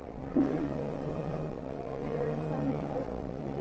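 Indistinct speech that the recogniser did not make out, starting about half a second in.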